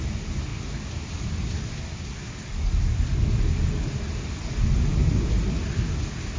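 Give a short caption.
Heavy rain pouring steadily, with water streaming off a roof edge, under a thunderstorm.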